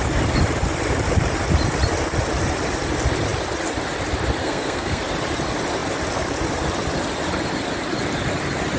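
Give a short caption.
Small stream rushing and splashing over rocks in small cascades.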